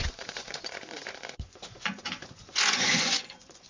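A deep thump of the camera being handled, then short bursts of scraping and rattling from a hand tool working at the front of a truck, the loudest lasting about half a second near three seconds in.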